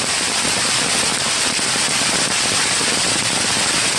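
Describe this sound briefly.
Steady rain falling on wet ground, grass and puddles.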